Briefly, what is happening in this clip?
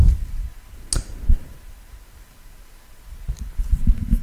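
Handling noise at a desk microphone: a few sharp clicks and low thumps.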